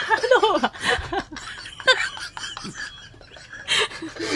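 Radio presenters laughing uncontrollably, caught in a giggling fit they cannot stop. The laughs are high and wavering for the first second, then come as breathy, gasping bursts around two and four seconds in, with a quieter stretch between.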